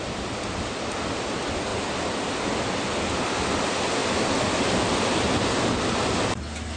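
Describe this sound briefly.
Surf washing up a flat sandy beach: a steady rushing hiss that slowly swells.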